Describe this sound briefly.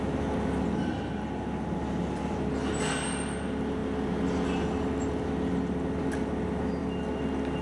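A steady mechanical drone with a low rumble and an even, held hum.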